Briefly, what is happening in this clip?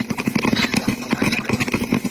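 Corn kernels popping inside an electric stir-type popcorn maker with a clear dome.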